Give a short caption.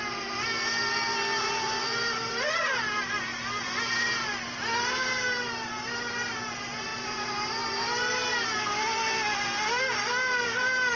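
Small Y4 multirotor's Sunnysky 2204 2300 kV brushless motors and 5030 propellers whining in flight, the pitch wavering up and down constantly as the throttle and attitude change on its untuned maiden flight.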